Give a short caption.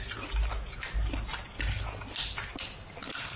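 A person chewing and biting food close to the microphone: irregular crunchy clicks and mouth sounds, with occasional soft low thumps.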